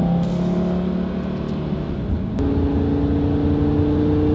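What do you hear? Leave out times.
APR Stage 1-tuned Audi RS3's turbocharged five-cylinder engine pulling under acceleration, heard from inside the cabin.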